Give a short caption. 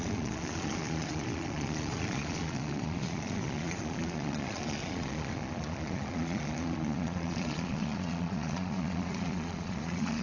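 Motorboat engine running as a large cabin cruiser passes at speed on the river, a steady low drone over the rush of water.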